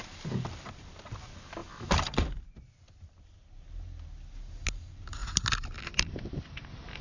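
Car door slammed shut with a loud double thunk about one and a half seconds in. A steady low car engine hum follows as the car moves off, with a few clicks and knocks inside the cabin.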